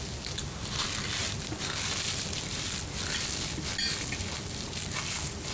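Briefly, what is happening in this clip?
Knife and fork clinking and scraping against a ceramic plate in many sharp, scattered strokes, with the rustle and crinkle of a plastic bag being cut and eaten.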